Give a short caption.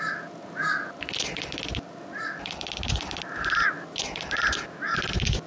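Devon Rex cat chattering: bursts of rapid clicking, like a little machine gun, the cat's reaction to crows it is watching. Crows caw with short calls between the bursts.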